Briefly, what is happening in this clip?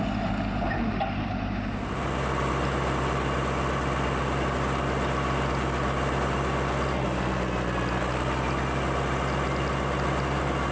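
International 584 tractor engine running steadily as it pulls a fertilizer spreader across the field. The sound shifts abruptly a few times as the shots change.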